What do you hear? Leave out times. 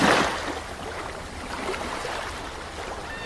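Waves washing.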